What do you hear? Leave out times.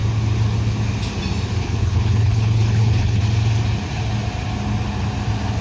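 Diesel locomotive engines running with a deep, steady rumble that swells and eases several times.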